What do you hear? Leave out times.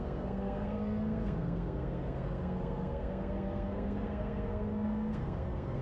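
Skoda Fabia Rally2 Evo's turbocharged four-cylinder engine heard from inside the cabin, its pitch climbing and dropping in steps as it works through the gears.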